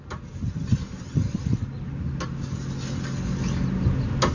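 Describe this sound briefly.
Oiled whetstone drawn by hand along a shashka saber's steel blade.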